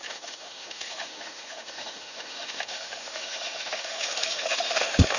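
Small motor and plastic drive of a motorized toy tractor running with a faint steady whine and constant clicking and rattling as it drives through snow, growing louder as it comes closer. A single sharp low thump about four and a half seconds in.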